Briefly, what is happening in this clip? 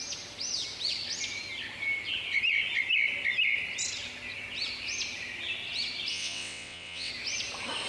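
Bird calls, most likely the great hornbill.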